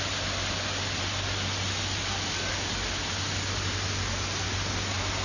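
Artificial garden waterfall pouring steadily down a rock wall into a pond: a loud, even rushing hiss.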